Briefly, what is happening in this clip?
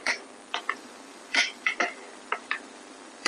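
Spoon clicking and tapping against a jug and pan as tomato sauce is spooned into a lasagna pan.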